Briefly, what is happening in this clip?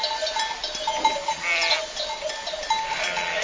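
A flock of sheep bleating.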